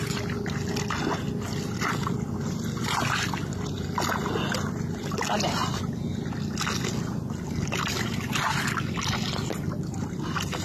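Water sloshing and slapping irregularly against a boat's hull, about once a second, over a steady low hum.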